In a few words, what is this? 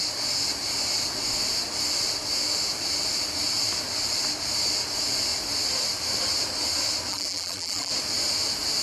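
cicadas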